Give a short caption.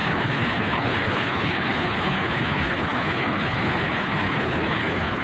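Water rushing through the open spillway gates of a dam: a loud, steady rush that does not change.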